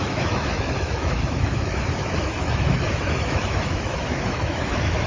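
Steady rushing roar of the Ban Gioc waterfall, with wind buffeting the phone's microphone and adding a low, unsteady rumble.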